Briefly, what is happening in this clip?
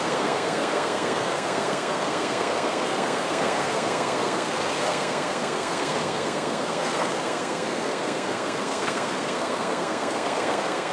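Soft, steady wind through the marsh reed beds, with water lapping at the shore, making an even rushing hiss.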